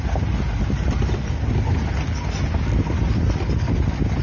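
Open safari jeep driving along a rough dirt track: a steady low engine and road rumble with scattered knocks and rattles from the vehicle body.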